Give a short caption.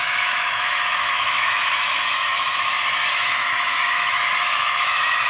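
Model train DCC sound decoder playing the diesel engine sound of an Ontario Northland Northlander (ex-TEE diesel trainset) through the model's small onboard speaker as the train runs, steady and thin with no low end.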